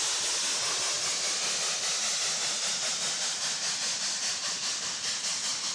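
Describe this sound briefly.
Narrow-gauge steam train rolling past.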